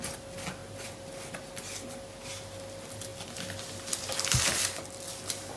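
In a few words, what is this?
handling noise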